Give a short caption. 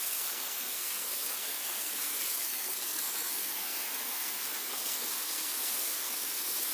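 Water of the Leghvtaghevi stream rushing over rocks: a steady, even rush of water.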